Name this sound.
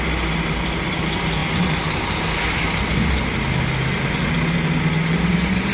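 truck engine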